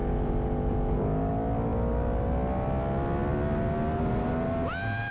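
Superbike's inline-four engine pulling hard at speed. Its pitch shifts once about a second in, then rises slowly as it accelerates. Near the end a short high, steady tone with many overtones cuts in over it.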